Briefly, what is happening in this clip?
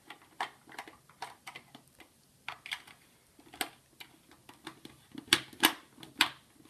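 Small screwdriver backing the screws out of a plastic diffuser base: irregular light clicks, ticks and scrapes of the metal tip in the screw heads, with taps of the plastic housing being handled.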